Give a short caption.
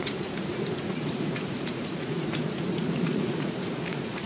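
A cat licking and chewing wet canned cat food from a plate.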